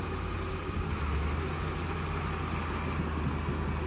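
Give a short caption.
Small crawler bulldozer's diesel engine running steadily, a low, even drone.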